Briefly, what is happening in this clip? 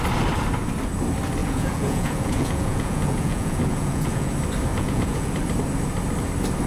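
Inside the cabin of a Nissan Diesel RM route bus, its FE6 diesel engine runs under way with road noise.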